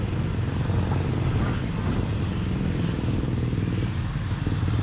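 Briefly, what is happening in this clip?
Motorbike and road traffic.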